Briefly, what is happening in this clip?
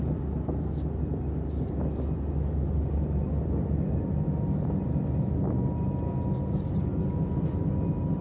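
A ship's engines running with a steady low drone as the car ferry gets under way.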